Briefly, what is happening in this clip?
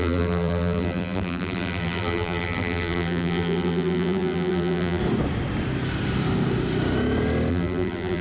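ATV engine running as the quad drives along a dirt trail, its pitch rising and falling with the throttle.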